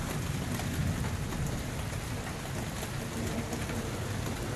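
Rain falling steadily in a thunderstorm, with a low rumble of thunder that fades over the first couple of seconds.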